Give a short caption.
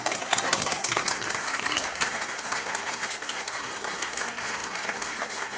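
Audience applauding.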